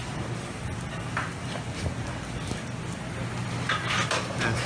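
Food sizzling on a Mongolian barbecue flat-top griddle over a steady low hum, with metal utensils clacking against the griddle and two sharp clacks about three and a half seconds in.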